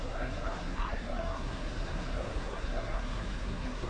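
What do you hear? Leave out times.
Ashok Leyland sleeper bus's diesel engine and road noise heard from inside the driver's cabin on the move: a steady drone with a held engine note.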